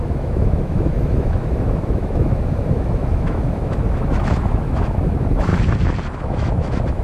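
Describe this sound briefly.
Wind from a paraglider's flight buffeting a hand-held camera's microphone: a loud, low, uneven rush that swells and dips throughout.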